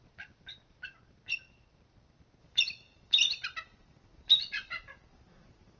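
Bald eagle calling: a few short high chirps, then three louder runs of rapid, high piping notes that step down in pitch.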